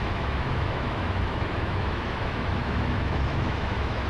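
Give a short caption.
Steam-hauled train moving slowly along the line, heard at a distance over a steady low rumble.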